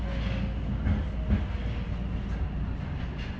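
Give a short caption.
Tokyo Metro 02-series subway train running.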